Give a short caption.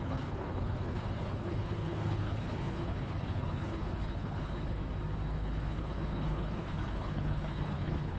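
Volvo VNL semi truck's diesel engine idling with a steady low rumble, its pitch shifting slightly a few times.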